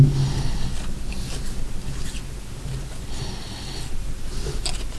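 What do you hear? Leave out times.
Trading cards sliding and rubbing against each other as they are flipped off a stack by hand, a dry papery scrape.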